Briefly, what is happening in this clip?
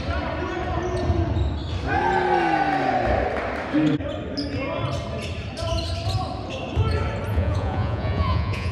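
Basketball bouncing on a hardwood gym floor as players dribble during a game, with many sharp knocks and players and coaches calling out.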